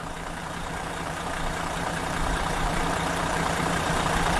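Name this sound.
engine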